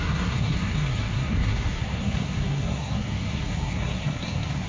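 Steady low hum of an engine running in the background, with one sharp knock about one and a half seconds in.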